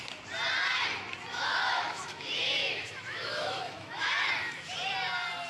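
A group of children shouting together in unison, about once a second, in the rhythm of a countdown to a small rocket launch.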